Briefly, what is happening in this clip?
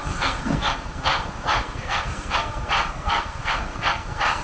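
Tsunami sound decoder in an HO-scale Spectrum Great Northern 4-4-0 American steam locomotive model playing steam exhaust chuffs with hiss through its small onboard speaker as the model runs.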